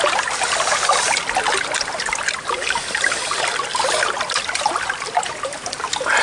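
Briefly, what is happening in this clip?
Shallow stream water trickling and running.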